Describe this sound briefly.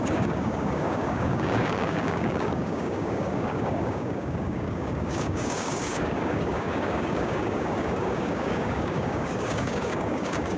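Steady rushing wind noise on the microphone of a phone filmed from a moving car, with road and car noise mixed in.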